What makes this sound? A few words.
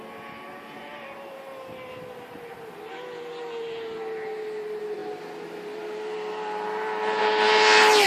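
vehicle engine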